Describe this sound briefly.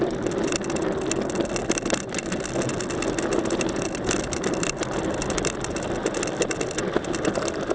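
Steady rushing ride noise of a mountain bike picked up by an action camera, with many small clicks and rattles throughout.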